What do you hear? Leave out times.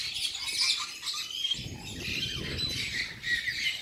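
A flock of caged parrots and parakeets squawking and chirping without pause, many short, shrill calls overlapping.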